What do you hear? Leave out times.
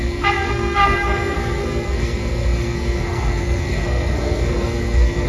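New York City subway train sounding its horn.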